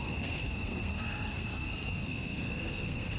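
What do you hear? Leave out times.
Crickets trilling, one steady high unbroken tone, over a low background rumble.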